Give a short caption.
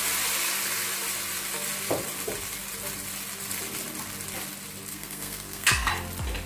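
Appam rice batter hitting a hot, oiled iron appam pan (appachatti) and sizzling loudly. The sizzle starts suddenly and slowly fades as the batter sets.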